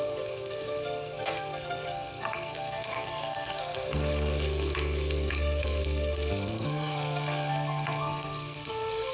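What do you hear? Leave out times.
Oil sizzling steadily as sliced onion, garlic, ginger and lemongrass fry in a pan.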